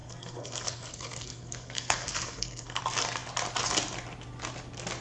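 The wrapper of a Prizm Monopoly basketball card pack crinkling as hands tear it open, a dense run of irregular crackles.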